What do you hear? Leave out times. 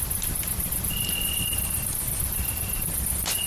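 Night insects.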